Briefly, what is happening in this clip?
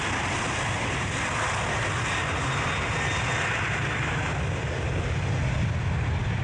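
Qantas Boeing 737-800's twin CFM56 jet engines running at high power as the airliner rolls along the runway past and away.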